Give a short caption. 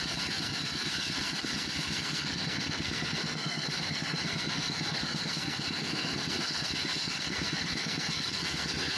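Old stationary Petter-type diesel engine running steadily with a fast, even beat, belt-driving a band saw (aara) that is cutting through a log, with a high steady whine and hiss from the blade in the wood.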